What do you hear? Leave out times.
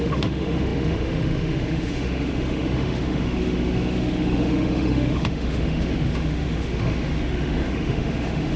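Car engine and tyre noise heard from inside the cabin while driving on a snow-covered road.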